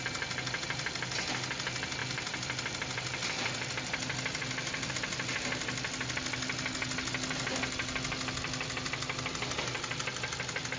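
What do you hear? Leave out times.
Hyundai Kona 1.6 T-GDI turbocharged direct-injection petrol engine idling with a loud, diesel-like clatter of rapid, even ticking. The owner finds the noise abnormal for a petrol engine.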